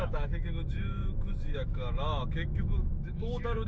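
Men's voices chatting and exclaiming in snatches over the steady low rumble of road and engine noise inside a moving van's cabin.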